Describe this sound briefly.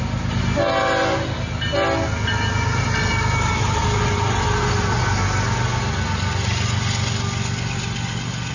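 Freight locomotive air horns sounding over the rumble of a passing train: three short blasts.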